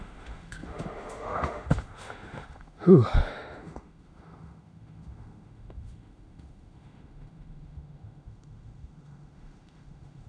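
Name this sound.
footsteps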